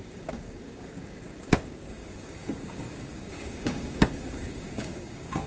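Hand demolition: about ten sharp, irregular hammer and crowbar blows on wood and concrete as a wooden deck is broken up, two of them much louder than the rest.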